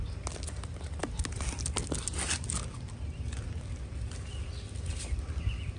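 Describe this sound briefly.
Outdoor ambience with a steady low rumble of wind on the microphone.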